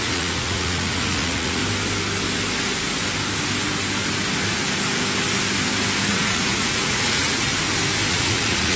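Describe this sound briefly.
PET bottle washing and recycling line running: a steady machinery hum with several droning tones under a broad, even hiss.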